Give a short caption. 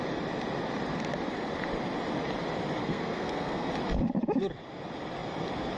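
Muddy flash floodwater carrying lahar material rushing down a volcanic sand river channel: a steady rushing noise.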